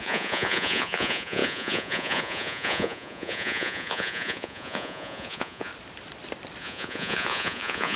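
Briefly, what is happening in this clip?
Paper and thin card rustling and sliding in irregular bursts as LP inserts and a vinyl record in its white paper inner sleeve are handled and pulled out.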